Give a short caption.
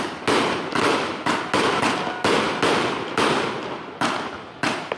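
A 228-shot aerial fireworks cake firing shot after shot, each a sharp launch and burst.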